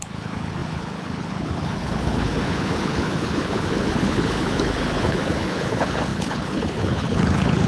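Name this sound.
pickup truck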